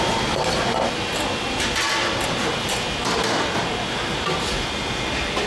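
Metal ladles clanking and scraping against a stainless steel pot and aluminium trays as sauced fried pork is scooped and portioned, a scattered handful of clanks over steady kitchen background noise that fades out near the end.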